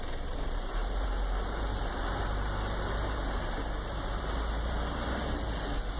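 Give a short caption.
Heavy vehicle's engine running steadily, heard from inside the cab, with a continuous hiss of water and rain as it drives along a flooded street.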